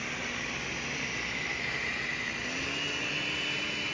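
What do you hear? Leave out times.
Countertop blender running, puréeing tomatoes with vinegar and mustard into a vinaigrette.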